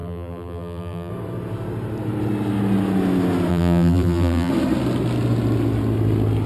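Spitfire's V12 piston engine and a Belgian F-16's jet engine flying past together in close formation. The sound grows louder, peaks about three to four seconds in, and drops in pitch as the pair passes, then fades slowly.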